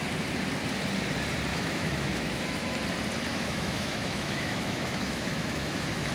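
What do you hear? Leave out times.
Steady hiss of rain falling over the city, mixed with the noise of traffic on wet roads below.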